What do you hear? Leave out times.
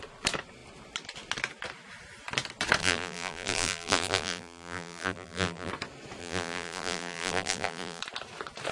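Clear plastic shrink-wrap being torn and peeled off a boxed Apple Watch by hand, crinkling and crackling in irregular bursts as the film is pulled away.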